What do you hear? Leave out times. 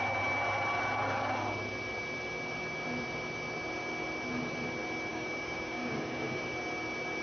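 Freedom Machine Tool Patriot CNC router running, its spindle giving a steady high whine over the rush of its dust collection.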